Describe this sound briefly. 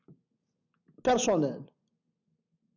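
A man's speech with a pause.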